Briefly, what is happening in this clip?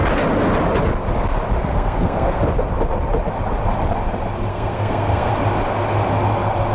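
Metre-gauge passenger train running fast across a river bridge, wheels and coaches clattering loudly.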